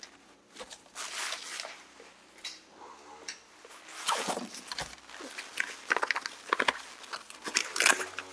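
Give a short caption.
Handling noises from fitting a fabric trunk organizer over a car's rear seat back: the fabric rustling and swishing as it is pulled into place.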